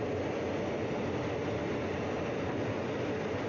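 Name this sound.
jet engine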